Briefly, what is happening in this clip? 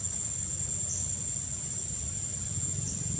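Forest ambience: a steady, high-pitched insect drone over a low rumble.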